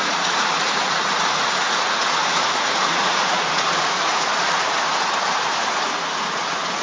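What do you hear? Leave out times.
Model diesel locomotive and its freight wagons running on the layout's track: a steady whirr of the motor and wheels rolling on the rails.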